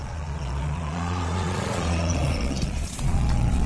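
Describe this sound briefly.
4x4 jeep engine revving under load as the jeep drives through loose sand.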